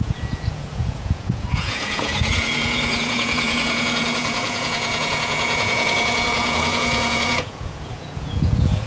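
Small electric gear motor of an RC rollback tow truck whining steadily as it drives the flatbed rearward; it starts about one and a half seconds in and cuts off sharply near the end. Scattered low thumps come before and after it.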